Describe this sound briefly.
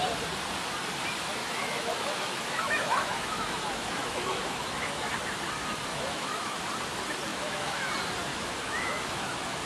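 Steady rush of running water in a shallow park fountain pool, with children splashing as they wade and scattered distant children's shouts and voices over it.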